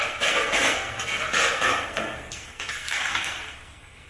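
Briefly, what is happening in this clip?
Wire whisk beating batter in a metal pot: quick, irregular clinks and scrapes of the tines against the pot's sides and bottom, with short pauses between bursts of strokes.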